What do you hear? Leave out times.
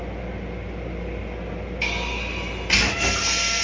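Stainless-steel railcar toilet on a Metro-North M7 flushing.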